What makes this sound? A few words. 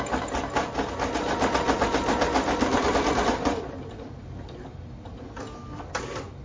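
sewing machine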